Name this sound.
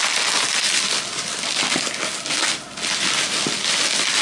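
packaging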